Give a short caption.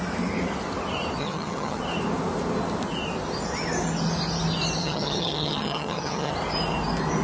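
Small songbirds chirping and twittering: scattered single chirps.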